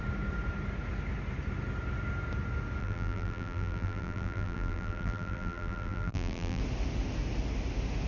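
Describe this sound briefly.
Loud, steady machinery noise of a container ship's engine room with diesels running.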